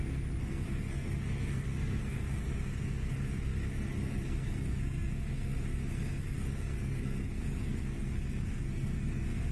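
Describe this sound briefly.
Helicopter engine and rotor running steadily in flight, heard loud from inside the cabin, with a deep hum and a thin steady high whine over it.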